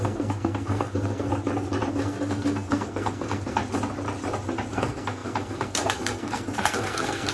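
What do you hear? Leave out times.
Meat grinder running with a steady motor hum while it crushes whole eggs: a constant crackle of shells breaking and wet squelching as liquid egg is forced through the plate.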